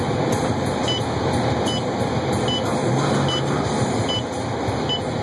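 2012 Subaru WRX's turbocharged flat-four engine and its tyres in snow, heard inside the cabin as a steady drone while the car moves. A short, high in-car beep repeats a little faster than once a second from about a second in.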